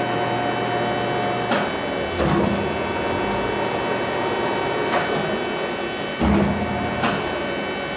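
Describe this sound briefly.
Enco 405G geared-head engine lathe running with its chuck spinning: a steady gear-train whine made of several fixed tones.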